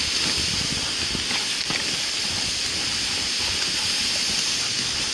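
Dog sled gliding over a snowy trail behind a running husky team: a steady hiss of the runners on snow, with rough crackling underneath and a few light clicks.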